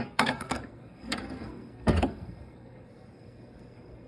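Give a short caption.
A pull-out cabinet drawer sliding and metal pans and lids clattering and knocking as a skillet is fetched. There are several knocks.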